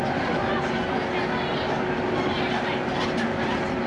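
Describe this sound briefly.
Inside a JR West Series 115 electric train running at steady speed: continuous rolling noise of wheels on rail with a steady hum running through it.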